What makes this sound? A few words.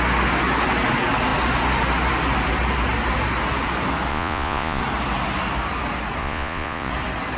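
traffic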